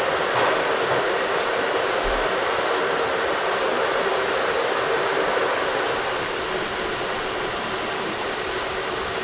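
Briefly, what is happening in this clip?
Steady rushing roar of a commercial kitchen's ventilation.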